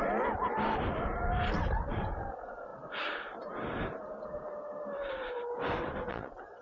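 Electric pit bike's motor whining, its pitch climbing briefly near the start and then sliding slowly down as the bike slows, with repeated rushes of noise over it.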